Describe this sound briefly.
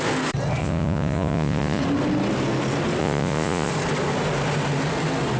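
Dirt-track race cars running at speed, a dense mass of engine noise.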